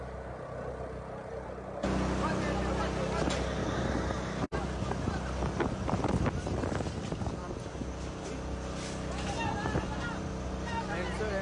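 A motor engine running steadily close by, with people's voices and calls over it; the sound gets louder about two seconds in and drops out for an instant about four and a half seconds in.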